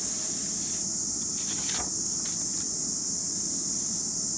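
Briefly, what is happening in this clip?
Steady high-pitched hiss.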